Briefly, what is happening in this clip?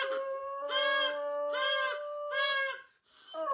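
A black-and-tan hound howling along with a child's harmonica.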